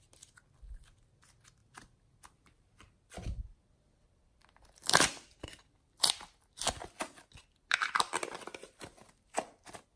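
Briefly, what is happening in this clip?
Hands handling small clear plastic cups and lids and pulling apart foam clay: sharp plastic clicks and taps.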